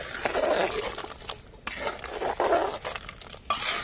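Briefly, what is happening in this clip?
A metal ladle stirring soup in a large pot: repeated swishing sweeps through the broth, with sharp clinks of the ladle against the pot.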